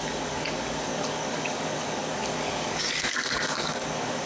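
A brief splash of liquid being poured, starting suddenly about three seconds in and tailing off within a second.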